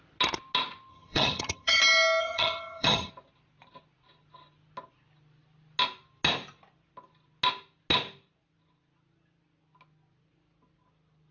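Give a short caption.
A hammer striking a steel drift set in a steel sleeve held in a bench vise: about fifteen sharp metallic blows in bursts, some leaving a bell-like ring. The work is on a worn, loose car ball joint being rebuilt.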